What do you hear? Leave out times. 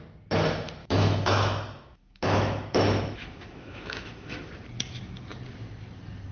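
Leather being handled, rubbed and cut on a plastic work board. Two stretches of steady scraping come first.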